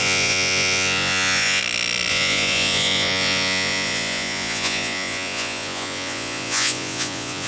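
An 18-watt linear diaphragm air pump running with a faint, steady electric hum, working again after a diaphragm repair. There are a couple of sharp clicks about six and a half seconds in.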